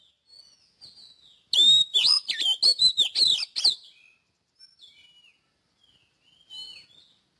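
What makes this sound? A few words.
magpie-robin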